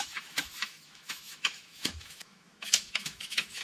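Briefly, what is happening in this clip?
Small jungle bamboo (cane) being cut and gathered by hand: leafy stalks rustling.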